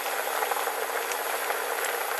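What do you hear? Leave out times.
A pot of kimchi stew at a hard boil: steady bubbling and hiss. The sound shifts a little at a few edit cuts.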